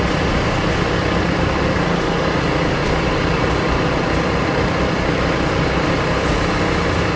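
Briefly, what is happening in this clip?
Honda CRF Rally's single-cylinder engine running steadily while riding along, under an even rush of wind and road noise.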